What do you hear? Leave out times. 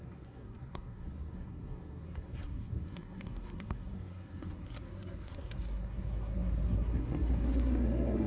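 A motor vehicle passes.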